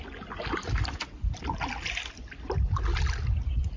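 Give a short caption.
Kayak paddle strokes dipping and splashing in shallow river water.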